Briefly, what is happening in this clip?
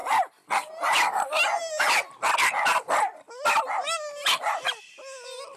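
Several dogs, Boston terriers among them, barking and yipping in quick succession.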